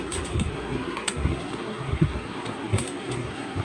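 Metal airsoft revolver shells being pushed one by one into the swung-out cylinder of a Wingun 708 revolver: light scattered clicks and soft handling knocks, with a faint steady hum underneath.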